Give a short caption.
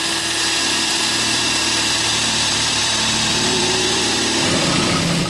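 Power drill boring a 1-inch hole through a wooden 2x2 with a spade bit, running steadily at speed.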